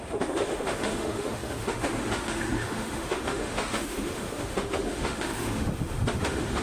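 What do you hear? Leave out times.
Tobu 10030-series electric train running past close by at speed, its wheels clacking rapidly over the rail joints.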